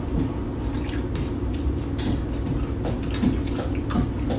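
Hot pot broth simmering in a pot on a tabletop gas burner, with scattered small clicks and taps of chopsticks and dishes.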